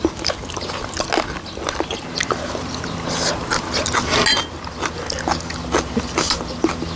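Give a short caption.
Close-up eating sounds of several people eating braised sea squirts: wet chewing and biting with many small clicks and smacks.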